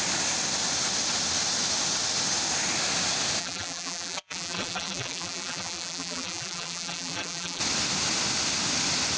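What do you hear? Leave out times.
Swollen, muddy floodwater rushing and churning down a rocky stream channel in a steady, unbroken wash of noise.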